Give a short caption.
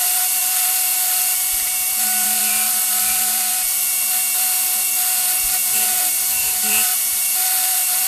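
Irregular scraping and tapping of a hand tool on a plywood jig.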